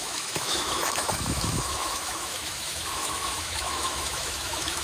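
Small creek trickling faintly and steadily, with a sharp crackle about a second in.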